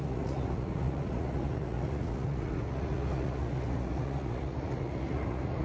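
Steady, loud low rumble of a running engine with a hum underneath.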